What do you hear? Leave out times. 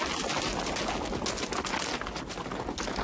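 Hoofbeats of several horses on dry ground: a dense, continuous clatter of many hooves at once.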